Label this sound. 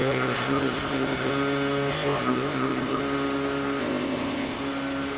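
humming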